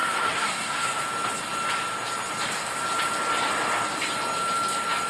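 Water running in a bathtub and splashing, a steady rushing hiss with a thin steady whistle through it and scattered brief splashes.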